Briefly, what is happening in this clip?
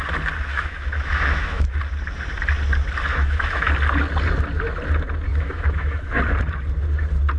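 Wind buffeting the microphone of a camera on a catamaran under sail at speed, as a constant heavy rumble, over water rushing along the hull with frequent irregular splashes of spray.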